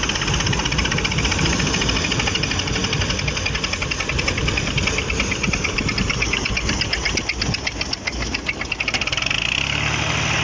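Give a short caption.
Massey Ferguson 240 tractor's diesel engine running under load, driving a wheat thresher whose machinery whirs and clatters with a fast regular pulsing.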